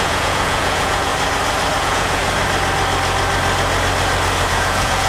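Rotochopper B66 grinder's large diesel engine idling steadily, a loud low hum with a faint steady whine above it.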